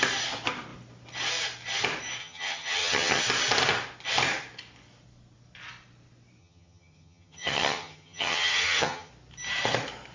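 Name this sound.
power drill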